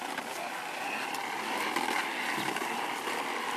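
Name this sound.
toy lawnmower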